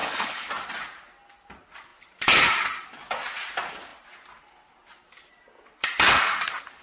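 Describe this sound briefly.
Hand staple gun firing staples through canvas into wooden stretcher strips: several sharp snaps.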